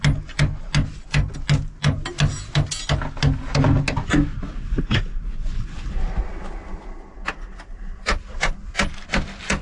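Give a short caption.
Hand tools chipping at hard rock in a narrow mine shaft.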